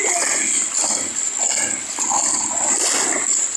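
Footsteps wading through shallow seawater, with uneven splashing and sloshing and one stronger splash about three seconds in.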